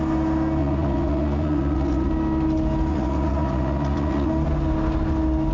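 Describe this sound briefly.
Excavator's diesel engine running steadily with its hydraulics working as the bucket digs and lifts pond mud, heard from inside the cab. The engine note dips briefly a few times as the load comes on.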